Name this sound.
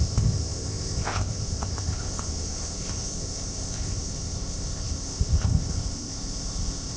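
cicadas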